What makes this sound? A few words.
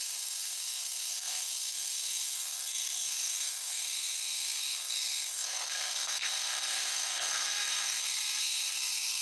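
band saw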